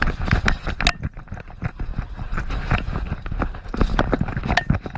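Rapid, irregular knocking and rattling from a pug running with a GoPro strapped on: her footfalls and the jostling camera mount, picked up right on the camera.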